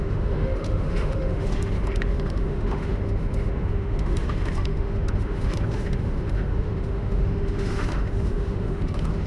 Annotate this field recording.
river Spree with free overflowing waves, pale green frog jumps in front of my eyes, flops itself into square hole in concrete surface, after few moments she is out again, sitting, focusing on descended colorful microphone bubbles, after that she's gone ... crows, cement factory